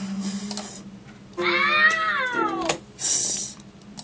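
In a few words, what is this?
animal cry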